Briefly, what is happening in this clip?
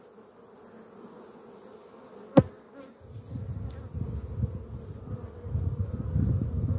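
Honeybee colony buzzing steadily from an open hive.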